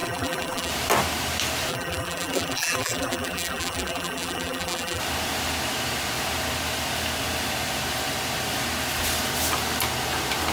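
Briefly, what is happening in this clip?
Toppings going into a ceramic ramen bowl on a stainless steel counter.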